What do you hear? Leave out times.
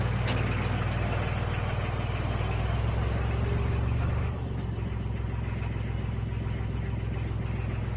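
Compact tractor's engine running steadily as the tractor pulls away.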